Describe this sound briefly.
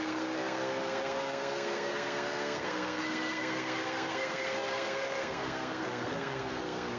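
BMW Z4 GT3 race car's V8 heard from inside the cockpit at full throttle, revs climbing and dropping at each quick upshift.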